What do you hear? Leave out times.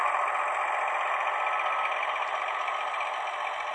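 H0-scale model of a DR class 106 diesel shunter running along the track.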